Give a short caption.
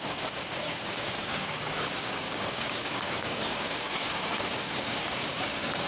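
Steady, high-pitched chorus of cicadas, an even shrill drone with a fine rapid pulse.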